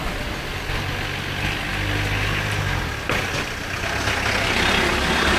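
Road traffic: a vehicle engine running steadily, one sharp click a little past three seconds in, then traffic noise swelling toward the end.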